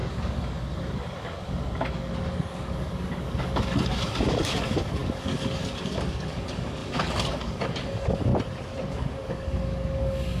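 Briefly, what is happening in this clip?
Diesel engines of Case and Komatsu tracked demolition excavators running steadily, with a constant whine above the engine drone.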